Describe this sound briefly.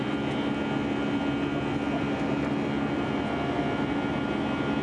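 Steady drone of an airliner's jet engines heard from inside the cabin during the climb after takeoff: a strong low hum with several steady higher tones above it, unchanging throughout.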